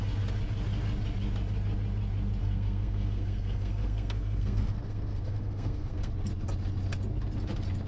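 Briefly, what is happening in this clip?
Dodge W150 square-body pickup's engine heard from inside the cab.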